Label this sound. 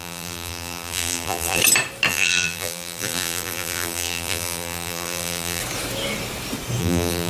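drill press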